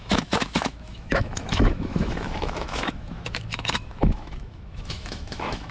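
Irregular clicks, knocks and rattles of gear and a gas blowback rifle being handled and moved, with rustling of brush and a few heavier thuds.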